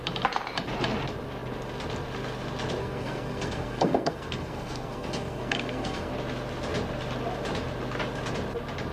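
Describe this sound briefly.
Steady hum of polishing machinery in a scissor-grinding workshop, with irregular metallic clanks and knocks as the polishing bench is refitted by hand.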